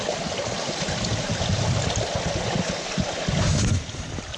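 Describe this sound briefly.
Small mountain stream running with a steady rushing babble.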